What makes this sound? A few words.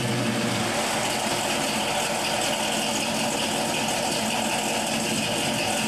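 car engine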